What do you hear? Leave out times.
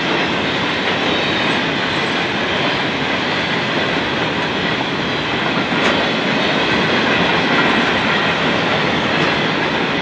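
Freight train of grain hopper wagons rolling steadily past close by: a continuous rumble and clatter of steel wheels on the rails, with a faint ringing squeal.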